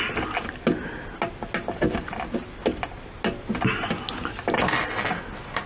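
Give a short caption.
Fingers working the small plastic retaining ring off the check valve in a Hakko 470 desoldering station's vacuum inlet: scattered light plastic clicks and rubbing.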